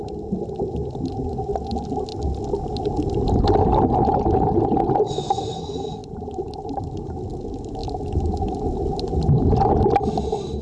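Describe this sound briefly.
Scuba regulator breathing heard underwater.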